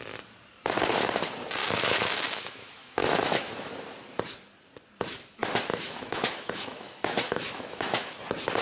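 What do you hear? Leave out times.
Klasek 'Fireworks Show 268' compact firework cake firing shot after shot.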